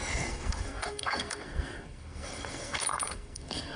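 Bolt of a Howa Super Lite bolt-action rifle being worked after a shot: a series of metallic clicks and scrapes, then a cluster of sharper ringing metal clinks near three seconds, as the spent case is extracted. The case sticks on the way out, which the shooter puts down to not enough spring in the extractor or a bad angle.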